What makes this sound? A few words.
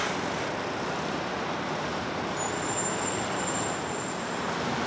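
jet engine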